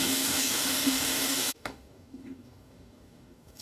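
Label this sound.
toothbrush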